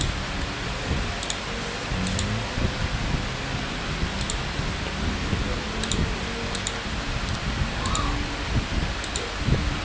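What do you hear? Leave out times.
Computer mouse clicking: a dozen or so scattered clicks, several in quick pairs, over faint steady room noise.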